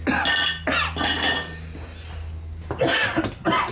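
A person coughing in several short bursts, over a low steady hum that stops about three seconds in.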